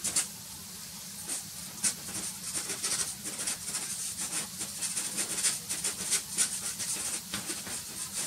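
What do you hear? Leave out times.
Soft pastel stick scratching and dabbing on matte board coated with pastel primer, in runs of quick short strokes.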